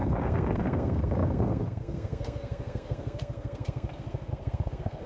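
Motorcycle engine running with a loud rush of noise, which drops about two seconds in to a steady, rapid putter at idle.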